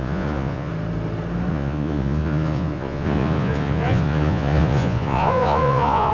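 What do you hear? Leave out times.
Land Rover engine heard from inside the cab, driven hard off-road, its pitch rising and falling over and over as the throttle is worked.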